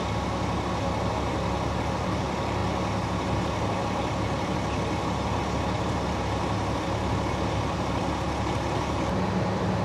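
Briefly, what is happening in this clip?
Fire apparatus diesel engine idling steadily, a constant low rumble.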